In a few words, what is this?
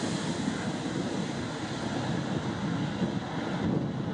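jet airliner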